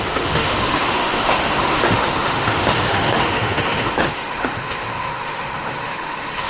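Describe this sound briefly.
Motorized LEGO fairground model running: small electric motors and plastic gears whirring steadily with a faint high hum.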